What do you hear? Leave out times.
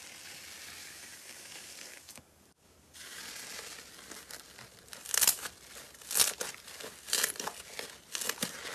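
Slime being poked, squeezed and kneaded by hand: runs of sharp wet clicks and pops as air pockets burst.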